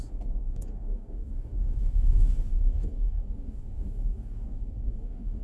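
Road noise inside a moving car's cabin: a steady low rumble of engine and tyres on a wet, slushy road, swelling louder with a hiss about two to three seconds in.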